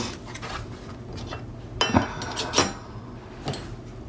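Light clicks and small metallic clinks from handling the album pages and tools on the cutting mat: a couple of sharp clicks about two seconds in and near three seconds, a fainter tap later, and soft paper handling between them.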